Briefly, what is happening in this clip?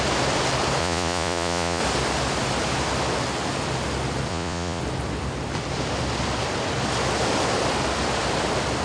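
Low waves breaking and washing up a flat sandy beach.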